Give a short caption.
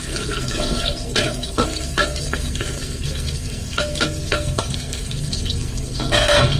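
Garlic frying in oil in an aluminium wok, sizzling steadily while a metal spatula scrapes and taps the pan.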